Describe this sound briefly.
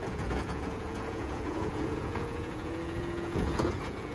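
McNeilus automated side-loader garbage truck working its arm: the engine revs up and down with a whine that rises and falls as the hydraulics lift and dump carts, with scattered clanks.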